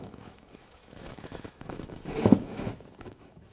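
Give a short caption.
Handling noise from a long strip of flexible crown moulding being pressed against a wall and ceiling: scattered rubbing and rustling with a few dull thumps.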